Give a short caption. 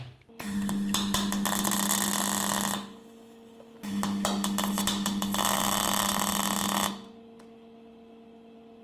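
A run of metalworking sounds: a bench grinder grinding a steel edge.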